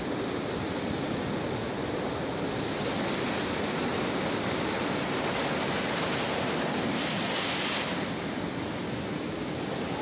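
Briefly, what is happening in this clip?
Heavy storm surf on a rough sea, waves breaking continuously against a pier, with wind on the microphone. The noise swells at times.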